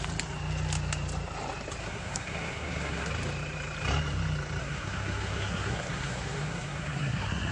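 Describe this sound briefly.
Engine of a lifted first-generation Mitsubishi Pajero Sport running at low, fairly steady revs as the 4x4 crawls down off a grass bank into a muddy water hole, the note swelling slightly a couple of times.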